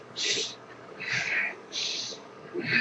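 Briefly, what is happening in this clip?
A man breathing hard from the exertion of bodyweight dips.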